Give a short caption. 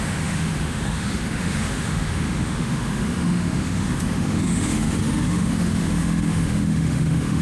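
Steady low rumble of road traffic.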